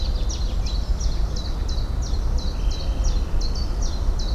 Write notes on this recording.
11:05 Berlin Buch, Lietzengraben - wetland ambience